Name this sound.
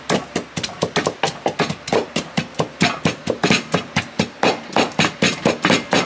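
mortar and pestle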